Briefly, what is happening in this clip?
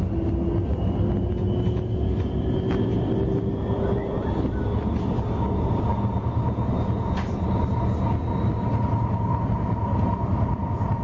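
Bombardier Incentro tram running on the line, heard from inside the car: a steady rumble of wheels on rail under the whine of the traction motors.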